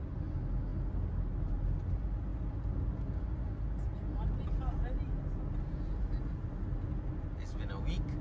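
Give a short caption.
Steady low rumble of road and engine noise inside a moving car's cabin, with brief faint voices at times.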